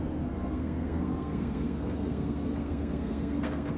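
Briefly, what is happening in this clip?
Ponsse Buffalo forwarder's diesel engine running steadily, with short whines coming and going over it and a few sharp knocks.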